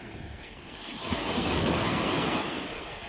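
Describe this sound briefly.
Small sea waves breaking at the shoreline and washing up the sand in foam.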